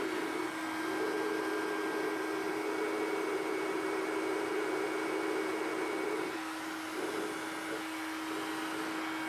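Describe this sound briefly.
Hot-air gun running steadily, a motor hum under the rush of air, heating a brass reservoir's filler-neck joint for soft soldering.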